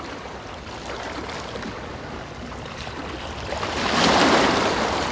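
Ocean surf ambience: a low, steady wash of waves, with one wave swelling up about four seconds in and then washing back out.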